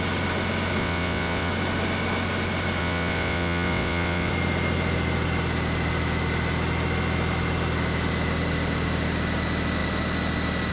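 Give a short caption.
Steady engine drone.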